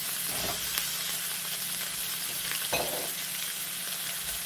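Potato and carrot chunks sizzling in oil in an aluminium wok, with a steady frying hiss. A metal slotted spatula knocks and scrapes against the pan a few times as the vegetables are stirred.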